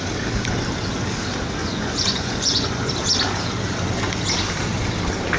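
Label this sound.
bird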